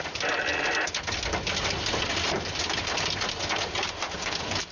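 Heavy rain pelting a car's roof and windshield, heard from inside the cabin as a dense, rapid patter of drops.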